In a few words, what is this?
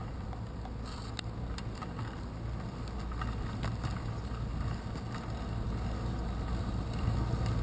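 wind noise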